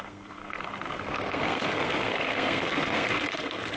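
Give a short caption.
OO gauge model locomotive running on the track: the motor and gears whirring.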